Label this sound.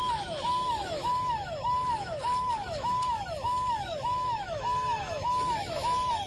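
siren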